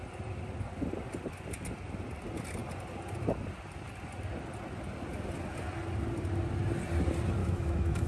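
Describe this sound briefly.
Ride in an open golf cart.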